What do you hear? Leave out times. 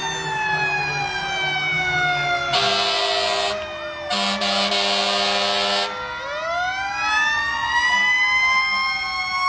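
Fire truck sirens wailing, several at once, each rising and falling slowly in pitch. Five long, steady horn blasts cut in over them.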